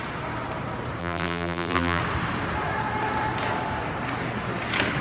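Ice hockey play in a rink: skates scraping on the ice and a few sharp clacks of sticks and puck over a steady background noise.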